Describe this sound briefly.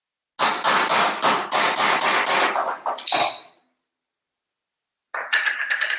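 Hammer striking the metal at the lower rear of a Daihatsu Hijet micro truck.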